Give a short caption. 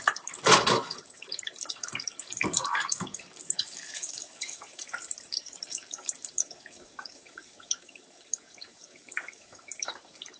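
Hot frying oil sizzling and crackling in a pot as fried chicken pieces are lifted out with a wire spider strainer, with several louder knocks and clatters along the way.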